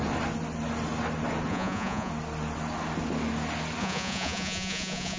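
Diesel engine of an XCMG XE215CLL long-reach hydraulic excavator running steadily while digging.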